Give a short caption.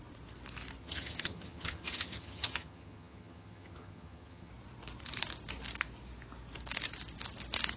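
A hamster crunching a pink wafer biscuit, in runs of rapid crisp bites with short pauses between.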